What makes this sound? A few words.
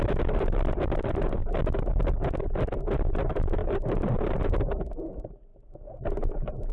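underwater water noise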